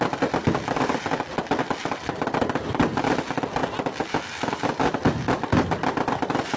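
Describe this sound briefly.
Aerial fireworks bursting overhead in a dense, unbroken barrage of rapid bangs and crackles.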